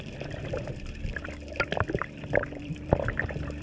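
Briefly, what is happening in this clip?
Underwater water noise picked up by a camera in its housing.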